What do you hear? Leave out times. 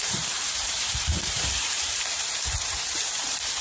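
A steady, even hiss.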